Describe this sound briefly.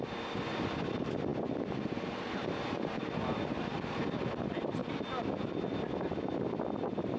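A boat's engine running steadily, with indistinct voices over it.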